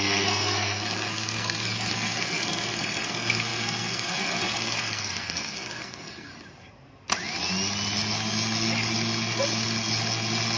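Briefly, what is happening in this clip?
Hi-Winch 9500 lb electric winch motor and gear train running the steel-cable drum with no load, switched by its wireless remote. There are three runs.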